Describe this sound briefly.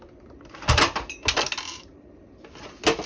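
Hard plastic clunks and clatter as a small Sony micro TV is handled and shut into its plastic case.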